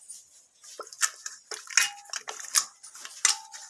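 Hand masher working boiled bottle gourd in a metal pressure cooker: about seven wet squelching strokes and sharp clanks against the pot, starting about a second in. Two of the strikes leave a short metallic ring.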